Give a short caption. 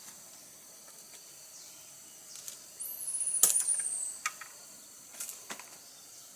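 Forest ambience: insects droning steadily.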